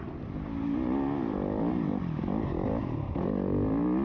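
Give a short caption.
Yamaha YZ250F four-stroke single-cylinder dirt bike engine revving up and down under way.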